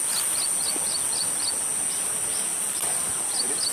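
Field insects: a steady high-pitched buzz throughout, with runs of short high chirps at about four a second, one run at the start and another near the end. A single sharp click about three seconds in.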